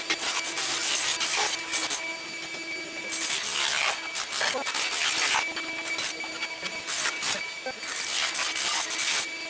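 Electric chipping hammer chiselling ceramic tile and thinset off a floor, tile cracking and scraping under the bit, starting and stopping in short runs, over a shop vacuum running steadily.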